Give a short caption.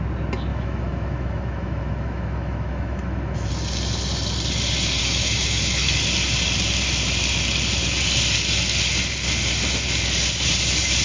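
Sliced raw meat hitting hot oil and garlic in a nonstick frying pan.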